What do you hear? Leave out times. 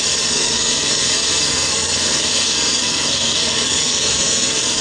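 Diesel-engined concrete cutter running steadily.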